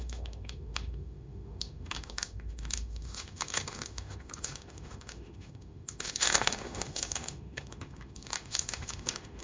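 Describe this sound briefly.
Metallised wrapper of a Nestlé Munch chocolate wafer bar crinkling as it is handled and torn open.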